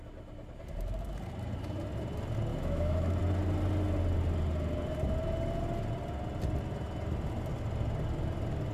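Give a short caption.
Isuzu Erga city bus with a compressed-natural-gas engine, heard from inside the cabin.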